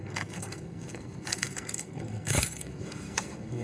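A ring of keys jangling as one key is pushed into a laptop optical drive's emergency eject hole, with a series of small clicks and rattles. A sharp click about two and a half seconds in, as the drive tray is released.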